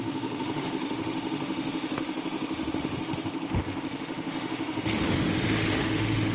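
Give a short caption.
Air compressor running steadily with a rapid, even pulse, feeding the air line for spray painting.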